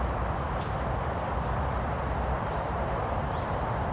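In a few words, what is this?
goshawk chick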